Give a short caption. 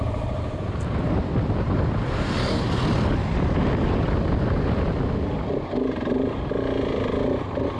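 KTM 690 Enduro's single-cylinder engine running while the bike is ridden, its revs rising and falling with the throttle.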